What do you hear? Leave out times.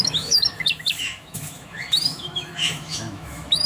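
Domestic canary singing: scattered chirps give way to a quick series of repeated down-slurred notes.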